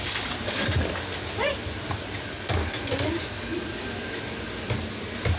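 Scattered clicks and knocks of a screwdriver against the metal and plastic parts of a dismantled box fan, the loudest about half a second in and near the end. An animal calls faintly a couple of times in the background.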